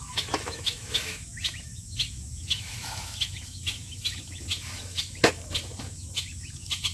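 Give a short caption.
A flock of two-day-old Welsh Harlequin ducklings and a White Chinese gosling peeping.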